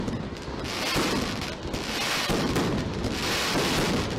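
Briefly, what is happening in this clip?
Aerial firework shells bursting in a dense, continuous barrage, starting suddenly and staying loud throughout.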